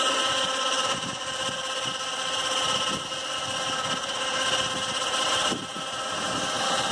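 Remote-controlled motor drive of a horse truck's rear loading ramp running with a steady whine while the ramp door is lowered.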